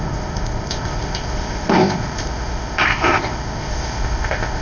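Ingredient containers being handled on a kitchen counter: one sharp knock about two seconds in, then a quick cluster of small clicks and knocks a second later.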